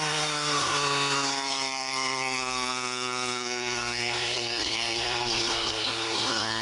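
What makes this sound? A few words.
electric pump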